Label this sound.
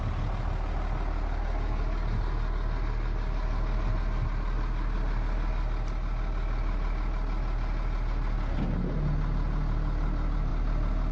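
dump truck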